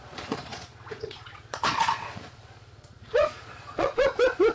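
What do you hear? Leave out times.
A man laughing hard.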